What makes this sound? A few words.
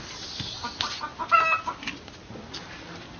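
chicken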